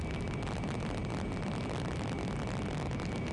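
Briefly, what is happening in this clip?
Loud, steady engine and wind noise from aboard an aircraft in flight, with a constant high whine over it.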